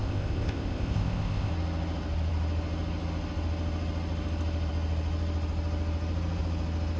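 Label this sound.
helicopter engine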